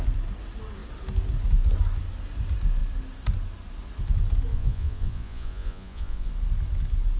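Computer keyboard typing: irregular runs of key clicks, with a steady low rumble underneath.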